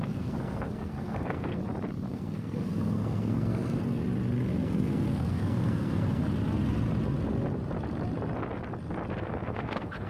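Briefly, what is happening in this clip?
Motorcycle engine running steadily while riding along, with wind buffeting the microphone.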